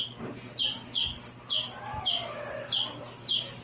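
A bird chirping over and over, about two short falling chirps a second, with faint keyboard typing beneath.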